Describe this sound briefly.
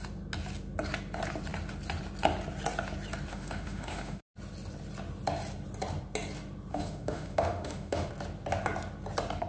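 Metal spoon stirring and scraping around a stainless steel bowl, mixing a thick, wet sauce-and-spice marinade, with frequent clinks of the spoon against the bowl.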